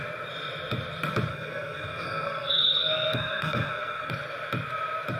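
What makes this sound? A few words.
ball bounce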